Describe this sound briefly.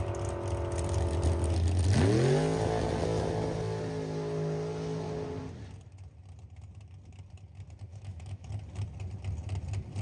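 Drag racing car engine held at steady revs.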